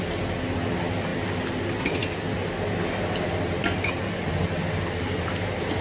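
A few faint clicks of a metal fork on a plate while rice is scooped up, the sharpest about three and a half seconds in.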